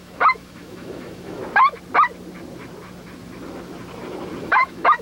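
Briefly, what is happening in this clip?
Pit bull barking in short sharp bursts.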